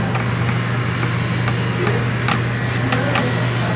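Steady low room hum and hiss, with a few brief soft clicks and rustles of towel and cape fabric being handled, about two and a half to three and a half seconds in.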